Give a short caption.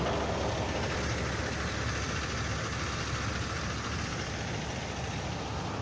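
Road traffic on wet pavement: vehicle engine noise with tyre hiss, slowly fading as it passes away.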